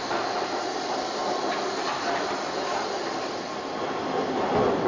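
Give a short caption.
Gimson steam beam pumping engines running: a steady mechanical clatter from the valve gear and motion, with a few louder knocks.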